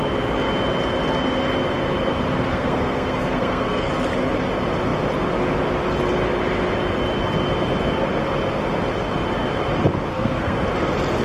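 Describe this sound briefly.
Steady drone of ship engines and machinery over the water.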